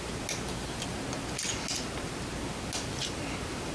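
About five faint, scattered clicks of small parts being handled: metal threaded inserts being fitted into a 3D-printed plastic blaster stock part by hand.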